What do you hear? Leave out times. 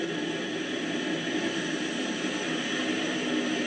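N-scale model E 44 electric locomotive running past with its train.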